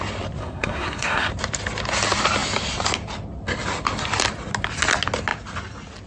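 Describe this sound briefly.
Paper packaging being opened by hand: kraft paper and printed card rustling, crinkling and tearing, with sharp crackles. The handling comes in two busy stretches.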